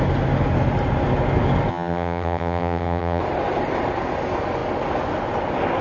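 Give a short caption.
Diesel semi-truck engine running at low speed while a tractor-trailer manoeuvres.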